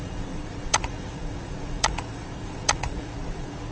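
Computer mouse clicking: about six short, sharp clicks at uneven intervals, roughly one a second, some in quick pairs, over a low steady hum.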